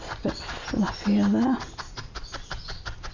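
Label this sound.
felting needle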